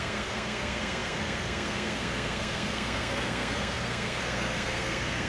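Steady mechanical drone of running machinery, a low hum under an even rushing noise that doesn't change.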